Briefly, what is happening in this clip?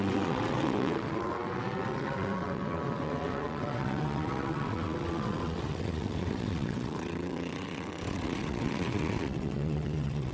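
Motorcycle engines revving hard as the bikes accelerate along the track, their pitch climbing again and again as the riders go up through the gears.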